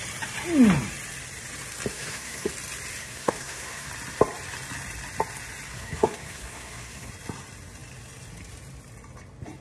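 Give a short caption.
Shrimp sizzling in butter in a frying pan while a utensil stirs them, clicking and tapping against the pan.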